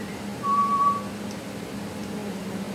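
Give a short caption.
Light metallic clicks and clinks of engine parts being handled.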